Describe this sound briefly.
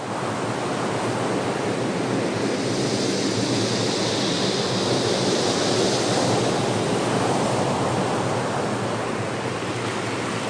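Steady rushing noise of sea surf and wind.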